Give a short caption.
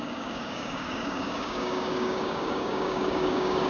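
Heavy snow-clearing machinery and trucks running.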